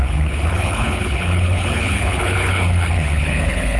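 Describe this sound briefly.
Ford 6.7 L Power Stroke V8 turbo-diesel pickup running on a chassis dyno.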